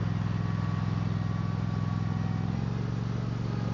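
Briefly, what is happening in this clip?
John Deere garden tractor engine running steadily under load.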